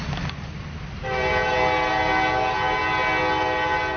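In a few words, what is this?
train horn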